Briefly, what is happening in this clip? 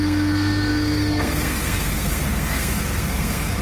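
Chencan CC-M1325A CNC router's spindle whining at a steady pitch as its bit cuts into a wooden board, with continuous cutting noise.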